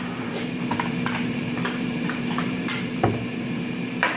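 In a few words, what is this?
spoon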